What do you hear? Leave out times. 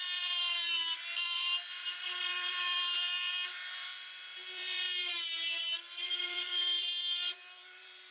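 Oscillating multi-tool cutting into drywall: a steady buzz that dips briefly several times.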